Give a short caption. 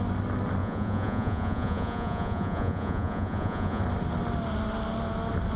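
DJI Phantom quadcopter's propellers and motors buzzing steadily in flight, heard from a camera on board. The pitch wavers slightly as the motors adjust, over a low rumble of wind buffeting.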